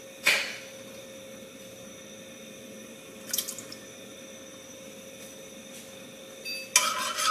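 A sharp click about half a second in and a soft plop of salsa dropping into a saucepan about three and a half seconds in, over a faint steady hum. Near the end a spoon starts stirring the thickening sauce, scraping steadily around the saucepan.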